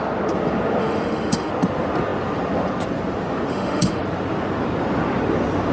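Steady background noise heard from inside a parked car, with about six short sharp clicks and taps scattered through it, the loudest about four seconds in.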